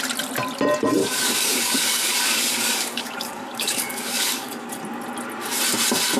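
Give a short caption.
Tap water running into a sink over a cast iron skillet as it is scrubbed with a steel wool pad, washing off crud softened by oven cleaner, with scattered knocks of the pan and scrubbing.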